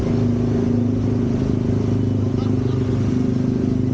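A small motorbike engine running steadily at a low, even cruising speed, with slight shifts in pitch.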